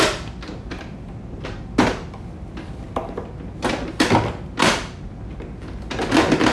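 Hard plastic toy car being handled and picked at with fingers: irregular sharp clicks and knocks, a few spaced out at first, coming faster near the end.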